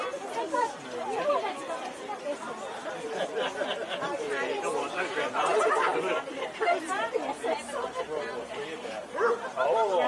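Overlapping chatter of several people talking at once, with a dog barking about halfway through.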